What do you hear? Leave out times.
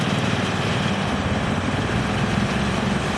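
Large electric drum wood chipper running steadily while chipping oil palm wood, with an excavator's diesel engine running alongside.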